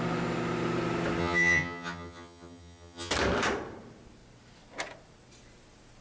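Microwave oven running with a steady hum, then a single short beep about one and a half seconds in as it is stopped; the hum winds down, falling in pitch. Over a second later comes a quick cluster of loud clicks as the door is unlatched and opened, and another small click a second or so after.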